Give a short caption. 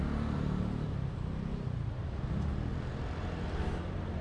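Street traffic.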